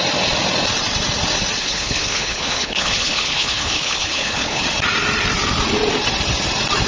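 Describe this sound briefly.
Woodworking machinery: a steady machine hum as a block of wood is cut on a bandsaw.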